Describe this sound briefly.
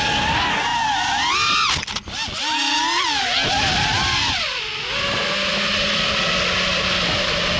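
Onboard raw audio of a 5-inch FPV quadcopter's 2207 brushless motors and propellers: a loud whine that keeps rising and falling in pitch as the throttle changes, with wind rush over the camera.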